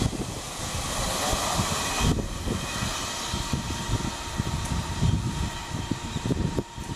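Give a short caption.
Container wagons of a freight train passing close at speed.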